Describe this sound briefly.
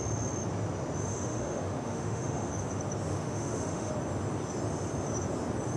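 Crickets chirping steadily in a high, pulsing trill over a low background hum.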